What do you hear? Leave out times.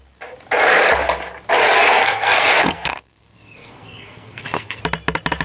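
Toy remote-control car's small electric motor and gears running as it drives over a concrete floor. It stops and starts many times, with short pauses between runs.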